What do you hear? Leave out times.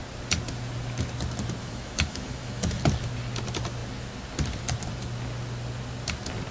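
Typing on a computer keyboard: irregular key clicks in short runs.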